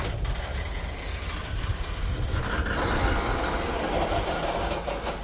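Freight train of covered grain hopper cars rolling slowly past, its steel wheels rumbling low and steady on the rails with a couple of sharp clicks over the rail joints.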